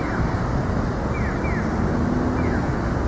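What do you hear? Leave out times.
Steady low rushing noise of wind buffeting the microphone outdoors.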